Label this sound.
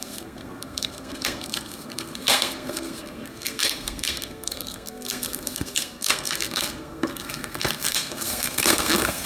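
plastic wrap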